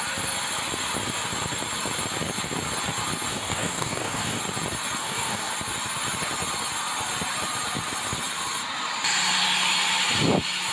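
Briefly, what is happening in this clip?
Band sawmill running, its blade sawing lengthwise through a bengkirai (yellow balau) hardwood log: a steady mechanical whirr and hiss.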